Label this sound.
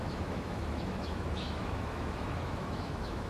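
outdoor ambience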